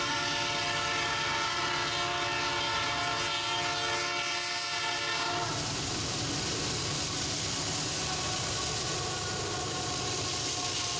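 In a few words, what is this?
freight train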